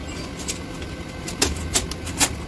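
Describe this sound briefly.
Scattered light clicks and taps of hands handling a smart door lock's metal body and its plastic wiring connector, about half a dozen at irregular intervals.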